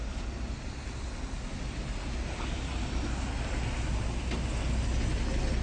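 LiAZ-5292.22 city bus's diesel engine rumbling low as the bus draws up close alongside, growing steadily louder.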